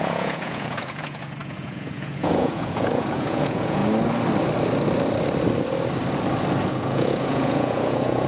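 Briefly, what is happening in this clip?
Quad bike (ATV) engine.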